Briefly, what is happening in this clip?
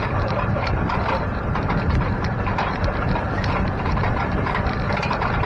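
Field cultivator shanks dragging through soil and cornstalk trash, heard close up from the implement: a continuous dense crunching, crackling rattle of dirt and stalks against the steel frame and springs.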